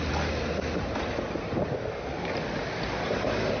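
Outdoor skatepark ambience: a steady low rumbling noise with wind on the microphone, and a few faint knocks scattered through it.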